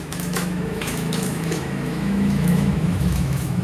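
Hands squeezing and kneading a large lump of slime, squishing, with several short clicking pops; the brightest comes near the end.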